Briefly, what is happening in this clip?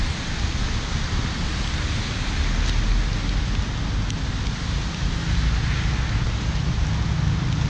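Steady rain falling on wet paving and foliage, an even hiss, with wind buffeting the microphone as a low rumble underneath.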